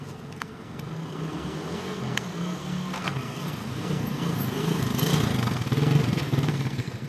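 Motor scooter with two riders approaching, its engine growing louder to a peak about six seconds in, then fading as it slows.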